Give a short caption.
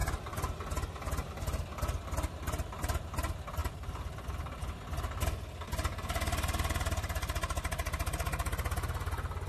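Swaraj 744 XT tractor's three-cylinder diesel engine working under load as it tows a trailer heaped with soil through loose sand, with a steady exhaust beat.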